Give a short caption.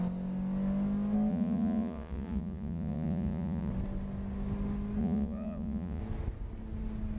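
Lotus Elise's four-cylinder engine heard from inside the cabin while lapping a track.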